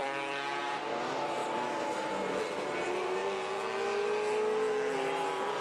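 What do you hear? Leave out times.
Several 270cc micro sprint engines racing together. Their overlapping notes rise and fall over and over as the cars accelerate down the straights and lift for the turns.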